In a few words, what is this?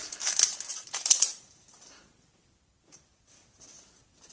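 card wrapper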